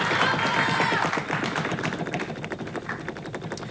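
Game-show prize wheel spinning, its pointer clicking rapidly against the pegs round the rim; the clicks slow and thin out as the wheel loses speed.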